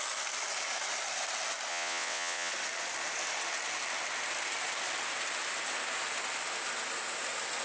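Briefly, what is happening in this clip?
Freshly rebuilt Lionel 2-4-2 Scout toy steam locomotive running on three-rail O-gauge track with freight cars in tow: a steady mechanical gear rattle with wheels clattering over the rails.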